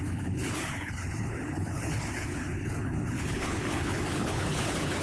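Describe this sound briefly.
Steady, loud rumble of a moving freight boxcar heard from inside by its open door, the car riding rough over track that the rider calls bad rails.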